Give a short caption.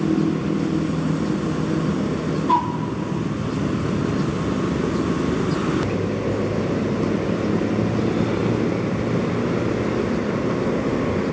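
Motor vehicle engines running, a steady low drone whose pitch shifts a couple of times.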